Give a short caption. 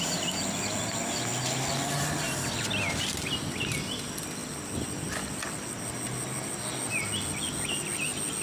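Insects trilling steadily at a high pitch, with short bird chirps scattered throughout and a few sharp clicks.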